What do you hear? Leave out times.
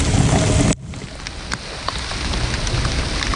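Wind buffeting the microphone with light rain falling, heard as scattered drop ticks over a hiss.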